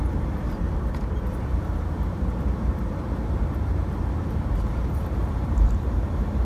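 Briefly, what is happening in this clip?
Maruti Omni's small three-cylinder petrol engine pulling steadily at highway speed, around 80 km/h, heard from inside the cabin as a continuous low drone mixed with road and wind noise.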